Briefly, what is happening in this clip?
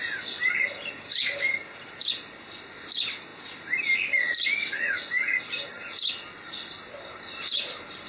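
European goldfinch calling.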